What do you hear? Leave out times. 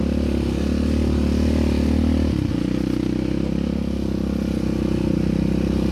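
ATV engine running steadily and loud while riding, heard close from the machine itself.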